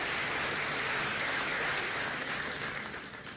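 A large audience applauding steadily, then dying away near the end.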